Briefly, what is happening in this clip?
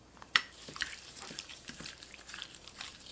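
Seasoned raw chicken leg meat squishing faintly as a gloved hand kneads it in a ceramic dish.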